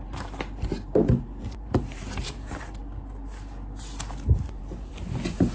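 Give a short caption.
Sheets of paper and a cardboard folder being handled and laid out on a desk.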